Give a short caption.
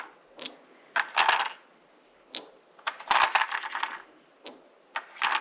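Batteries being swapped in a small battery-powered camera.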